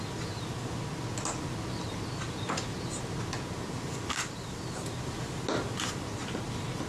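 Scattered small sharp clicks and taps of the Kodak Retina IIIc's rangefinder parts being handled and fitted together, the metal arm being set in place. About six separate clicks, the loudest two close together about five and a half seconds in.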